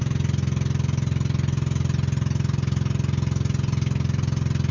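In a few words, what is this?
boat engine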